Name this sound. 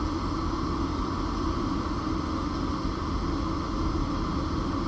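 background noise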